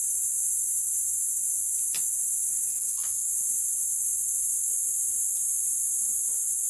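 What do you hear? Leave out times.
Dense chorus of rainforest insects, a steady high-pitched drone.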